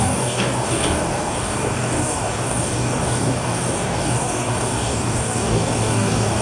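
Dark-eyed junco nestlings begging while a parent feeds them at the nest: a run of about a dozen thin, very high cheeps, evenly spaced at a bit under two a second, stopping shortly before the end. A steady low hum sits underneath.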